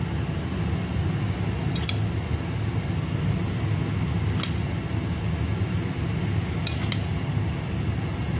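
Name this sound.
spoon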